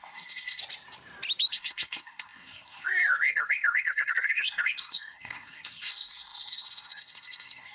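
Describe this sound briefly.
White-rumped shama (murai batu) singing in short bursts.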